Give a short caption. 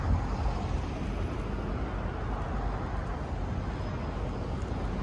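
Steady rumble of road traffic, an even noise with no distinct events.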